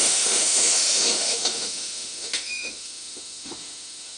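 Water poured into hot oil and spice masala sizzling loudly in a metal pot, the hiss dying down over about three seconds as the water boils off. A spoon knocks against the pot twice near the middle.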